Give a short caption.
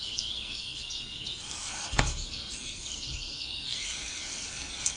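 Many small birds chirping and twittering in a dense, high chorus over a light hiss.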